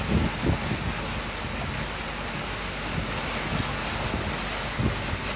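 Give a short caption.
Boat under way across a lake: a steady hum with water rushing and lapping along the hull.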